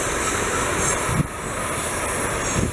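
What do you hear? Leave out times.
Freight train of covered wagons rolling past on jointed track, wheels and running gear rumbling, with intermittent high-pitched wheel squeal.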